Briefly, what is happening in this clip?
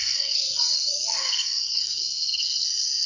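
Steady high-pitched drone of forest insects, with various birds calling and chirping over it.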